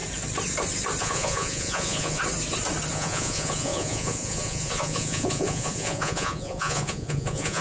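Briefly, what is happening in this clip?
Chickens clucking now and then, with many sharp little taps and clicks throughout.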